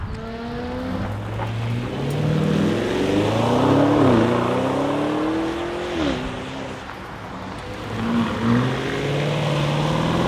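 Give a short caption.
Twin-turbo V8 performance SUVs, a Lamborghini Urus among them, accelerating hard: the engine note climbs and drops back at each upshift, several times over.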